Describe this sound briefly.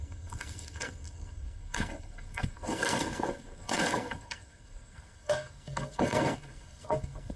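A blade chopping on wood in irregular strokes.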